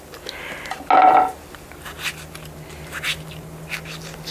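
Ripe tomatoes being torn apart by hand and dropped into a glass blender jar: faint soft squishes and small clicks over a steady low hum. About a second in comes one brief loud sound with a ringing tone.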